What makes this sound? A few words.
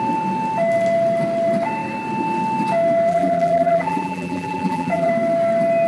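level crossing alarm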